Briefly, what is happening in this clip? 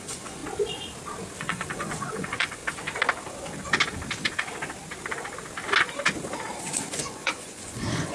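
Kitchen knife tapping on a wooden chopping board while dicing soft paneer: faint, scattered sharp taps at irregular intervals.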